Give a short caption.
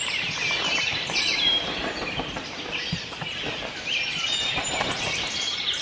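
Outdoor birdsong chorus of many small birds calling high and overlapping.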